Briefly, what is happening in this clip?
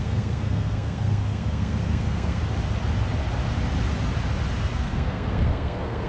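Steady road traffic noise from passing cars, with a low rumble of wind on the microphone.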